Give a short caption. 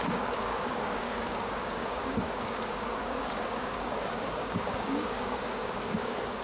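A cloud of honeybees buzzing around an opened hive, a steady hum, with a few brief ticks along the way.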